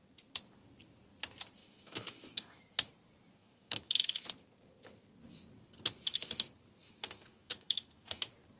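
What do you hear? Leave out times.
Ratchet torque wrench tightening the camshaft bearing cap nuts on a VW 16V cylinder head: short bursts of rapid ratchet clicking between single sharp clicks and knocks of the tool on the caps, in an irregular pattern.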